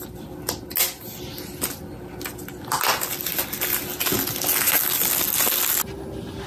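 Clear plastic shrink-wrap on an Apple Pencil box being torn open by its pull tab and peeled off. A few sharp snaps about half a second in, then continuous crinkling from about two and a half seconds in that stops abruptly about a second before the end.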